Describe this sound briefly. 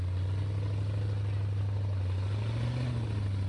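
Prototype trial buggy's engine working under load as it crawls over stacked tyres.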